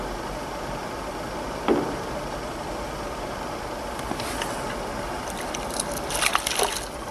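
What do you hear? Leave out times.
Steady background hiss.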